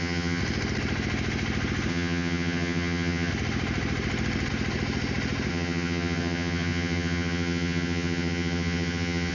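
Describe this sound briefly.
Tractor engine running steadily, driving a well-drilling rig as drill pipes are pulled out of the borehole.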